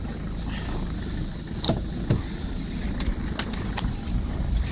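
Car engine idling in the cold, warming up, a steady low rumble with wind noise on the microphone. A few knocks and clicks, the two loudest about two seconds in, as someone climbs into the car.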